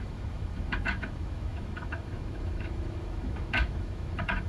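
Irregular small clicks and taps of screws and the TV wall-mount bracket being handled behind a wall-hung TV as a mounting screw is fitted by feel; about eight clicks, the sharpest one about three and a half seconds in.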